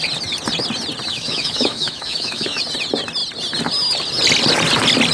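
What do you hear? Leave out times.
A flock of five-week-old Golden Misri chicks peeping continuously, a dense chatter of high chirps.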